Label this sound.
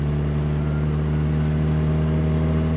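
diesel engine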